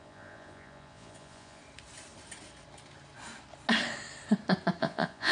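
Baby's voice: quiet at first, then a sudden loud squeal about four seconds in, followed by a quick run of five short laugh-like bursts and a longer squeal near the end.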